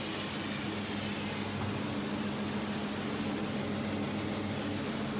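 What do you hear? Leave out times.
FPL850-4 four-colour flexographic paper-cup printing press running at speed, a steady machine noise with a low hum as the paper web feeds through the rollers.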